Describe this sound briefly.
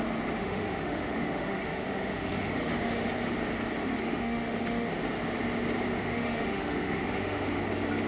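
Tracked excavator's diesel engine running steadily, a constant hum.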